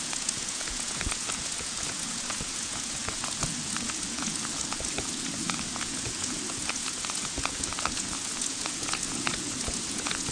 Šlavantas lake, Šlavantai, Lithuania - Hail shower on a frozen lake
Short hail shower on top of the frozen Šlavantas lake. Recorded with ZOOM H5.
Lazdijų rajono savivaldybė, Alytaus apskritis, Lietuva